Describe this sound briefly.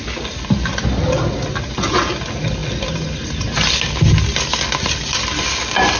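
Wooden spoon stirring fresh thyme and bay leaves in hot olive oil in a stainless steel pot, with a light sizzle.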